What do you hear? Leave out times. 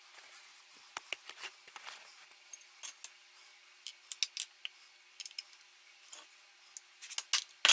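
Metal hand tools and engine parts clinking and clanking against a motorcycle engine's aluminium crankcase during disassembly.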